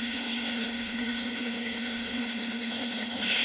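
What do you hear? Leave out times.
Opened Seagate ST-225 MFM hard drive running: the spindle motor spins up with rising whines over a steady hum.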